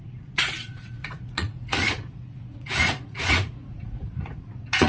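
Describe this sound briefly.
Aerosol can of WD-40 penetrating oil sprayed in repeated short hissing squirts onto the scooter's exhaust mounting bolts to loosen them, with a low steady hum underneath.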